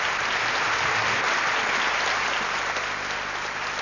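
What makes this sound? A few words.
audience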